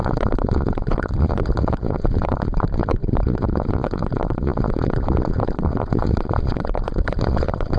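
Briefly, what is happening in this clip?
Wind buffeting the microphone of a camera held out of a fast-moving van's window, over the rush of tyres on a wet road.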